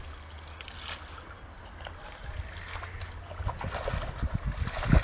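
Wind rumbling on the microphone, gusting harder in the second half, with faint small splashes of a dog wading in shallow lake water.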